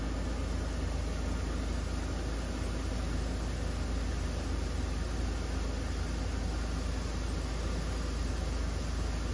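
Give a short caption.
Tracked excavator's diesel engine running steadily.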